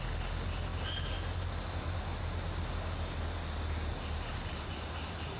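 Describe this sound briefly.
Steady high-pitched drone of insects, with a low hum underneath.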